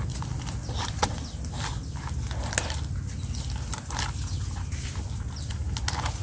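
Scattered small clicks and taps of plastic toy pieces as a child's hand rummages in a plastic tub, over a steady low hum.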